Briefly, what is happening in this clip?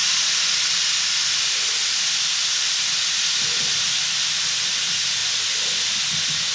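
Small tank steam locomotive blowing off steam, a loud steady hiss that holds without a break and cuts off suddenly.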